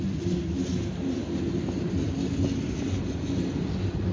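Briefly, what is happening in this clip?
CSX freight train's covered hoppers and tank cars rolling past close by: a steady rumble of steel wheels on the rails.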